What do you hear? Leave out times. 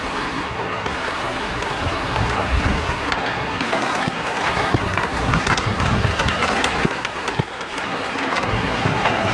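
A steady rain shower falling on wet pavement, with irregular gusts of wind rumbling on the microphone.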